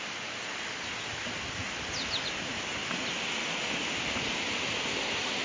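Steady, even outdoor hiss among trees, growing slightly louder, with a few short, faint high chirps about two seconds in.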